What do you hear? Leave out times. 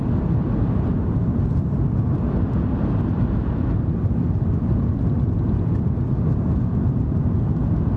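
Steady low rumble inside the passenger car of an N700 series Shinkansen running at speed: the wheel, track and air noise of the train.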